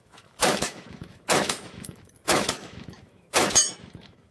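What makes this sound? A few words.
handgun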